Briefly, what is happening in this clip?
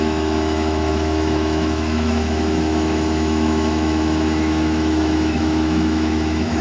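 Langmuir Systems MR-1 CNC mill running.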